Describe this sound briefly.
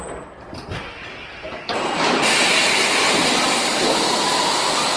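Engine assembly-line machinery noise: short stretches of mechanical clatter and hum that change abruptly.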